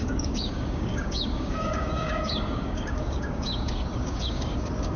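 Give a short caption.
Starling singing: a rapid, unbroken run of short chirps, clicks and whistles.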